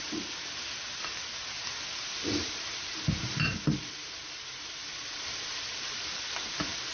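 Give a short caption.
Diced onion and bell peppers sizzling in olive oil in a frying pan, stirred with a wooden spatula.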